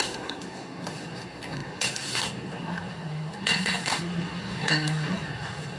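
Stainless steel fork clinking and scraping against a stainless steel bowl while turning fish steaks in liquid. There are scattered clicks, with a quick cluster about three and a half seconds in and another about a second later.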